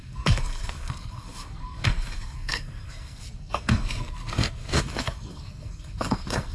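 A pickaxe digging into hard, stony soil: five hard blows about a second and a half apart, with lighter knocks of stones and clods between.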